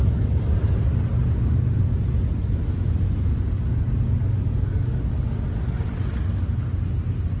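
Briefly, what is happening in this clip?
Diesel locomotive engine running with a steady low rumble that slowly grows fainter.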